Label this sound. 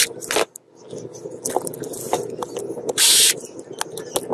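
power drill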